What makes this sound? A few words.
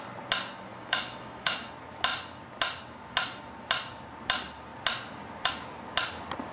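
metronome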